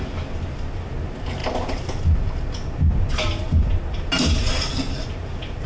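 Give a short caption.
A metal utensil clattering and clinking against a cooking pot as blanched broccoli is scooped out, in about five separate knocks.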